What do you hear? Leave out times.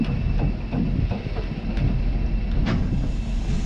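Railway train moving slowly on the track, with a steady low rumble and several sharp metallic clanks.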